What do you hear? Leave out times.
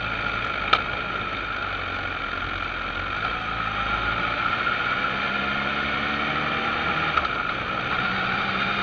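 Motorcycle engine pulling away and accelerating.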